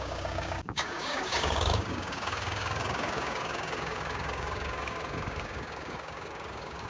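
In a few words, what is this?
tractor engine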